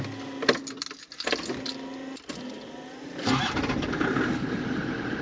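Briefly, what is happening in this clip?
Land Rover Defender being started: a hesitant, uneven start.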